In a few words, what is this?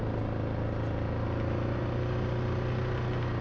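vehicle engine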